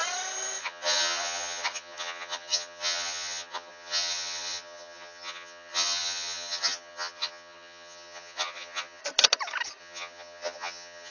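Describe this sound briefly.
Cordless electric ratchet spinning out the rear differential cover bolts in short bursts.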